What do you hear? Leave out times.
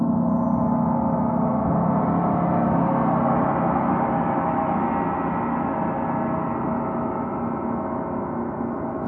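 Several large gongs played together in a gong bath, making a continuous wash of overlapping sustained tones. It swells as fresh strokes come in.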